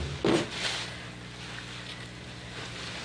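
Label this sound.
room tone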